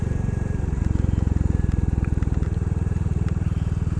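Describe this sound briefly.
Royal Enfield Classic 350's single-cylinder engine running steadily under way.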